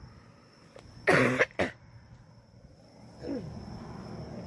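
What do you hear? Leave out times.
Crop duster plane flying low overhead. The drone of its engine and propeller grows louder, peaks as it passes directly over, drops in pitch as it moves away, and fades.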